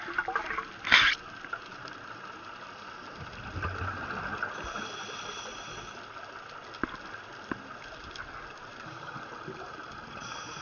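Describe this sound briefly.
Scuba diver breathing on a regulator underwater.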